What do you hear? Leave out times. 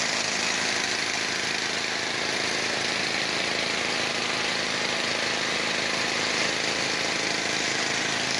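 Indofarm 3055 tractor engine running steadily while driving a trailer-mounted multi-cylinder air compressor, a fast, even knocking pulse under the engine note.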